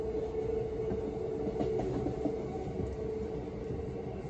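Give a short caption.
Bombardier R179 subway car's MITRAC AC traction propulsion running.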